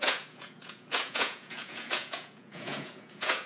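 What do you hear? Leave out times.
A series of short, sharp taps and clicks at uneven intervals, about eight in all.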